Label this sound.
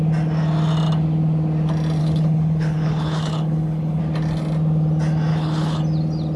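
swing chain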